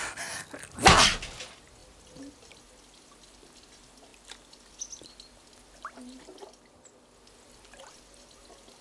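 A heavy splash of a body into a swimming pool about a second in, then a low, muffled hush with a few faint drips.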